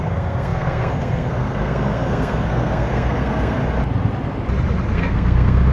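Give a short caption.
Slow-moving road traffic with engines running.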